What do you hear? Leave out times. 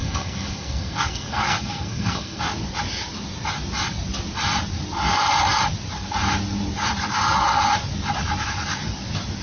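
Charcoal pencil scratching on drawing paper in many short, quick shading strokes, faint.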